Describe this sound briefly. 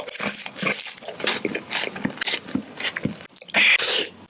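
Close-miked chewing with the lips closed.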